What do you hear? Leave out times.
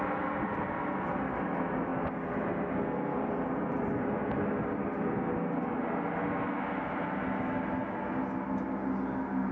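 Large Paiste gong played with a soft padded mallet, a loud, steady wash of many overlapping ringing tones, with brass singing bowls ringing along.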